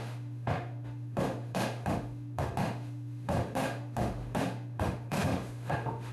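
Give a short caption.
A ping pong rally with a purple emoji ball.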